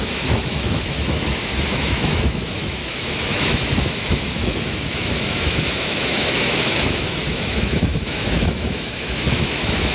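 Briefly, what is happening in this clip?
Typhoon-force wind blowing in gusts that buffet the microphone, with heavy rain, as a loud, unbroken rush whose level keeps rising and falling.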